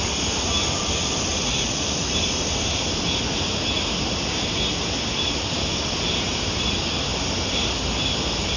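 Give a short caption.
A steady summer chorus of insects, several high-pitched trilling voices layered together, one of them pulsing rapidly, with a low steady rumble beneath.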